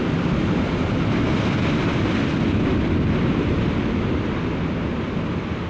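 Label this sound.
sea waves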